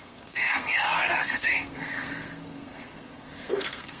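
A man whispering a few words, from about half a second in to nearly two seconds, then a short breathy sound near the end.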